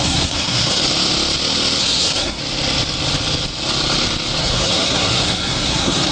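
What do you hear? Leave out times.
Off-road motorcycle engine heard from the rider's own bike, revving up and down as it rides.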